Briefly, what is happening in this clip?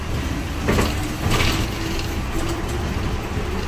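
A city bus driving, heard from inside the cabin: a steady low engine and road rumble.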